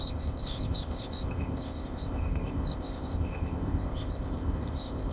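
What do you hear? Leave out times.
Starling singing a rambling run of short whistles, clicks and chirps, over a steady low background rumble.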